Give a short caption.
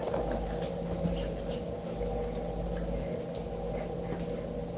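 Pocket beagle and kitten play-wrestling on a hardwood floor: scattered light clicks and scuffles of paws and claws, over a steady low background hum.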